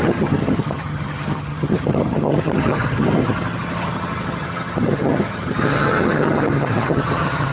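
Range Rover P38 engine running steadily as it drives across a grassy slope, its note rising a little about two-thirds of the way through. Wind gusts buffet the microphone, loudest at the start and near the end.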